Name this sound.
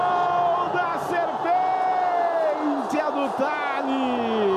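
commentator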